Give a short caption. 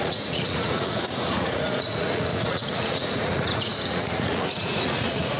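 Basketball game sounds in a gymnasium: a ball bouncing on the hardwood floor amid the continuous chatter and calls of players and spectators, echoing in the large hall.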